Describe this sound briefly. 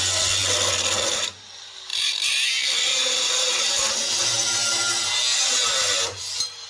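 Bauer right-angle angle grinder with a cutoff wheel cutting 14-gauge sheet steel under as much hand pressure as possible.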